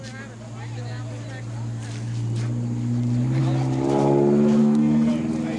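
A motor vehicle engine running and speeding up: a steady low hum that grows louder and rises slightly in pitch, loudest about three and a half to four and a half seconds in, then easing off.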